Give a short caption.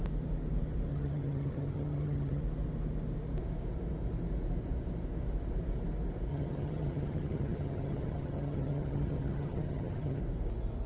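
Toyota Tacoma pickup cruising at highway speed: steady low road and engine rumble.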